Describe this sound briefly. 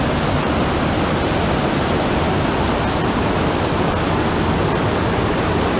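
Rushing stream water, a steady rush over rocks; the stream runs high and brown with rain.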